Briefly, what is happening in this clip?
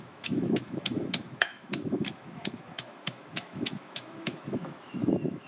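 Stone pestle pounding stalks in a granite mortar.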